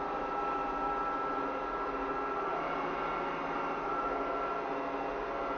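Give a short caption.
Deutz-Fahr M410 tractor's diesel engine running steadily under way, heard from the driver's seat as a steady drone with several held tones.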